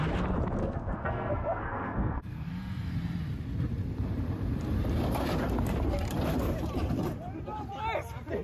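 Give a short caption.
Mazda car engine running rough and revving in two loud, noisy spells with a few low rising and falling pitches.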